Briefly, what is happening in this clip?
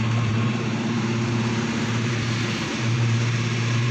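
Petrol-station fuel dispenser running while it pumps fuel into a car: a steady mechanical hum with a thin, even whine above it.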